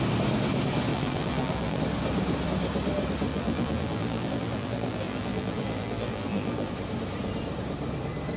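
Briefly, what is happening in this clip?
Heritage diesel train engines running as the train moves along the platform, the rumble slowly fading.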